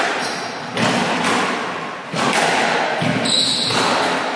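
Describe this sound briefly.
Squash rally: repeated sharp smacks of the ball off rackets and the walls, echoing in the enclosed court, with short high squeaks from shoes on the wooden floor.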